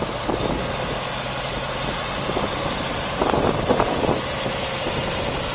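Diesel engine of a 2006 Volvo tandem-axle truck tractor running steadily as the truck drives slowly across a gravel lot. Wind buffets the microphone about three seconds in and again near the end.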